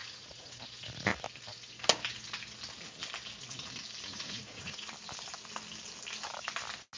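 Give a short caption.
Chorizo frying in oil in a small pan, sizzling and crackling with splatter, while a fork stirs and scrapes in the pan.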